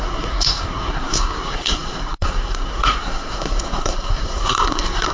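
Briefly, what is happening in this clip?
Close-miked biting and chewing of smoked Chinese loess clay: dry, sharp crunches and cracks at irregular intervals, over a steady low hum.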